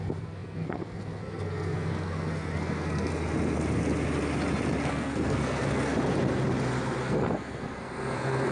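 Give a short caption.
Komatsu motor grader's diesel engine running steadily as it plows snow, loudest as it passes close.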